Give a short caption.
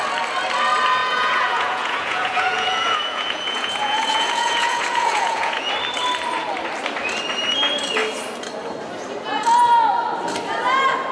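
Spectators in a sports hall calling out, cheering and clapping, with many overlapping high-pitched shouts and some drawn-out calls.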